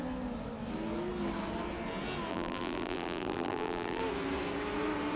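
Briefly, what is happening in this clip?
A pack of dwarf race cars with motorcycle engines lapping a dirt oval at race speed. Several engines overlap, their pitch wavering as they rev up and lift off through the turns.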